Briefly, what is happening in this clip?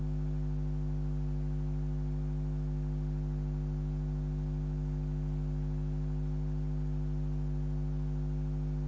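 Steady electrical mains hum: a low buzz with a stack of overtones, unchanging in pitch and level.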